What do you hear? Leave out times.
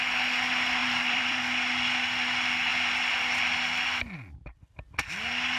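Pressure washer running with a snow foam lance spraying: a steady motor hum under a loud spray hiss.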